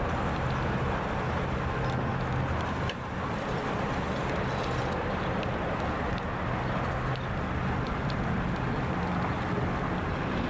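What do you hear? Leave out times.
Road traffic: car engines passing, their hum coming and going several times, over a steady hiss of wind on the microphone.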